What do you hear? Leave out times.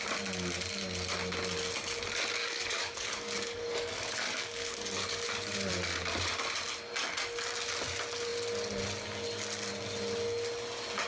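Bagless upright vacuum cleaner running with a steady motor whine. Its brushroll crunches and crackles through small debris scattered on a rug as it is pushed back and forth.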